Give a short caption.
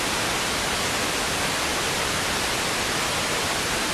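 Steady, even static hiss at a constant level, with no other sound in it.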